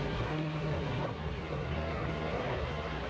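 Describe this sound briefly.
Kyoto Tango Railway KTR700 series diesel railcar pulling out and moving away, its diesel engine running steadily under power.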